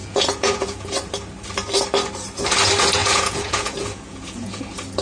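Spatula scraping and knocking against a metal kadai as browned khoa is stirred in it: a run of irregular clicks and scrapes, busiest around the middle.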